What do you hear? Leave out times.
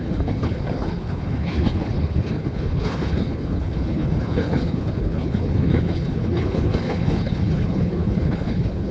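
Pacific National intermodal freight train's container wagons rolling past at close range: a steady rumble of wheels on rail, with a few sharp clacks.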